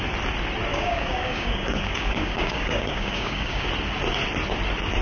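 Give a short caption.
Steady rain hiss on wet pavement.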